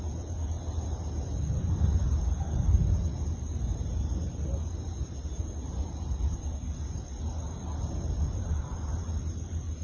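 Night insect chorus: a steady, high-pitched trill. Underneath it runs a low rumble that swells about one and a half to two and a half seconds in.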